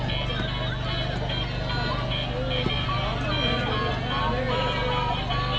London, sunday morning, market on Middlesex Street, market stall selling toys with sound
City of London, UK, 3 October 2010, 11:00